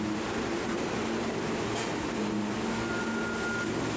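New York City subway train in the station: a loud, steady rumble and hum of the train's motors and equipment. A brief thin high tone is heard about three seconds in.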